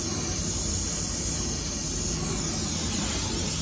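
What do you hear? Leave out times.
Oxy-fuel brazing torch flame hissing steadily while a new copper-piped thermostatic expansion valve is brazed into a refrigerant line.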